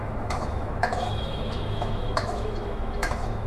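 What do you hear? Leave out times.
Metal spoon clicking and scraping against a metal kadhai while stirring puffed fox nuts (makhana) as they roast on a low flame.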